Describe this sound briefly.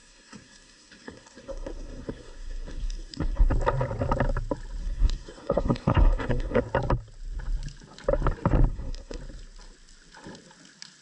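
Underwater camera housing picking up water moving and knocking against it, in irregular bumps and low rumbles.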